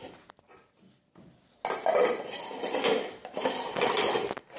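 Pet food bowls being knocked and slid about on a tile floor: a few light knocks, then from about two seconds in a stretch of continuous scraping and clattering.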